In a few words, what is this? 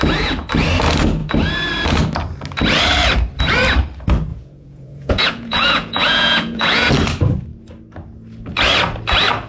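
drill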